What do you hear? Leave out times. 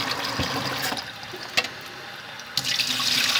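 Kitchen tap running into a bowl of rice as it is rinsed, a steady rush of water.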